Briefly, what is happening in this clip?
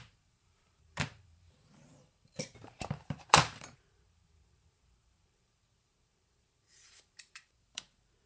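Sharp clicks and taps of a thermoplastic Kydex sheet and a knife being handled on a workbench.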